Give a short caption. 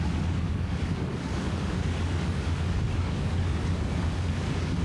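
Motorboat under way: a steady low engine drone with water rushing and churning in the wake, and wind buffeting the microphone.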